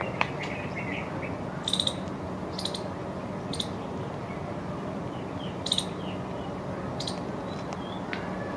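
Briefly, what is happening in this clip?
Small animals chirping.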